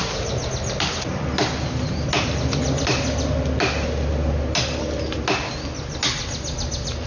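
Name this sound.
machete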